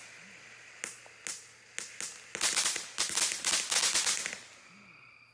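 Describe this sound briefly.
Consumer ground firework fountain hissing steadily as it sprays sparks.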